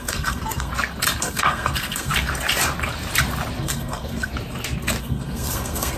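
People biting and chewing crispy fried fritters: irregular crisp crunches and crackles, a few sharper bites standing out.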